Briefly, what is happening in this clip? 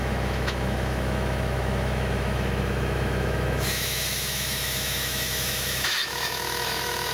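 Excavator-mounted rock drill attachment and the excavator's diesel engine running.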